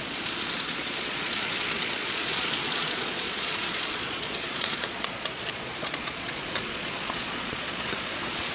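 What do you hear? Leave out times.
N-gauge model trains running on the track.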